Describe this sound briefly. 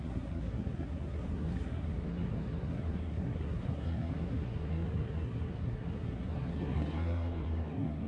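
Hawker Hurricane's Merlin V12 engine running at low power as the fighter taxis, its propeller turning.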